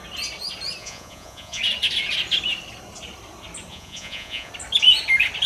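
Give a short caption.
A flock of light-vented bulbuls calling, a lively, overlapping chatter of short chirps coming in louder clusters.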